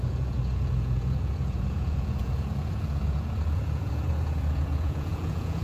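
Cummins turbo-diesel engine of a Ram 2500 pickup idling steadily, a low even drone.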